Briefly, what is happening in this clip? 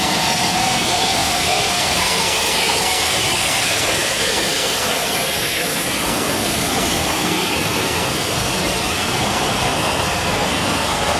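Bulleid Battle of Britain class Pacific steam locomotive approaching and passing with its train.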